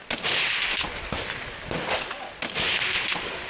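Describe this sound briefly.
Rifle shots fired at irregular intervals.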